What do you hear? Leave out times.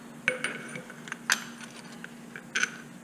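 Sharp metallic clinks and taps from a motorcycle front fork being put back together: the chrome inner tube and damper rod knocking against the lower fork leg. There are a handful of ringing clinks.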